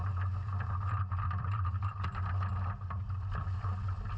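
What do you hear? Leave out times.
Underwater noise of a scallop dredge under tow along the sea floor: a steady, loud low hum with a fainter higher drone over it, and constant fine crackling.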